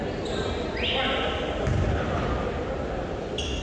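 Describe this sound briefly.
A basketball bouncing on a hardwood gym floor in irregular thuds.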